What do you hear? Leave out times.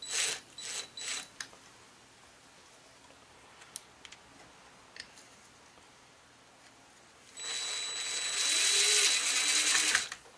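Cordless drill spinning small screws into a chainsaw's muffler cover.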